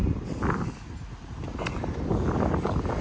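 Wind buffeting the microphone outdoors, an uneven low rumble, with a faint click a little after one and a half seconds in.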